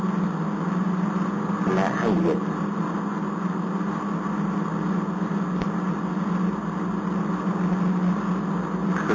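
A loud, steady low hum under a hiss that runs without a break. A brief voice-like sound comes through about one and a half seconds in.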